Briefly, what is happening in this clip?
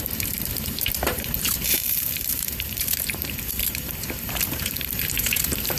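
A small knife cutting thick green onion pieces by hand, heard as scattered sharp clicks and taps.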